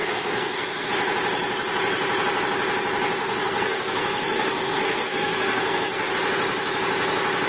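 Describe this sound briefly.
Continuous hiss of a gravity-feed paint spray gun atomising white paint with compressed air, over a steady machine hum.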